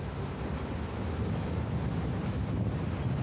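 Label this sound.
traffic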